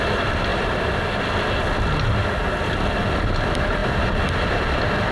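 Wind buffeting a helmet-camera microphone and bicycle tyres rolling fast over a dirt trail, a steady rushing noise, with a few sharp clicks from the mountain bike over bumps.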